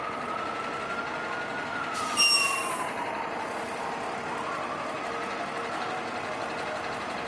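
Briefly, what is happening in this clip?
Fire engine siren.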